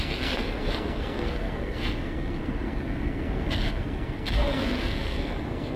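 Steady low outdoor rumble with a few brief soft thumps, the heaviest about four and a half seconds in.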